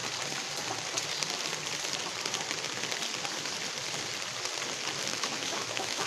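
Steady light rain falling on a puddle and wet ground, a constant patter with faint scattered drop ticks.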